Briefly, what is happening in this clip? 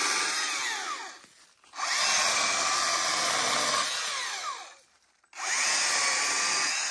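Stihl MSA 300 battery chainsaw cutting dry wood in Eco mode, its reduced chain-speed setting.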